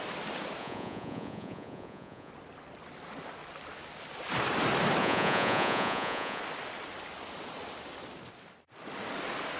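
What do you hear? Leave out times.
Ocean surf.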